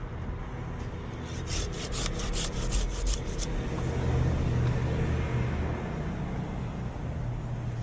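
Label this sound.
pruning saw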